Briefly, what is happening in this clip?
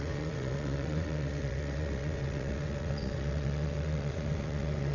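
Steady electrical and mechanical hum of a running sewage-pump installation and its star-delta motor control panel, unchanging throughout.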